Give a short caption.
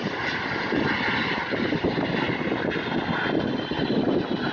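A landing jet's engines rolling out on the runway, heard from beside the airfield: a steady jet rumble with a faint high turbine whine. The jet's engines are mounted on the sides of its fuselage. Irregular low gusty thumps run under it.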